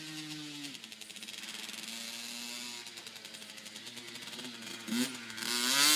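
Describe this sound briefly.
Small dirt bike engine running as it is ridden, its pitch climbing and dropping as the throttle is opened and eased off.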